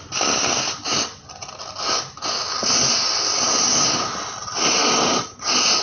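Aerosol hair-removal foam spray hissing from the can in a series of short spray bursts, with one longer spray of about two seconds near the middle.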